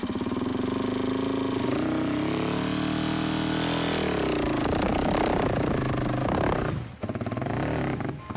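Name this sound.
dirt bike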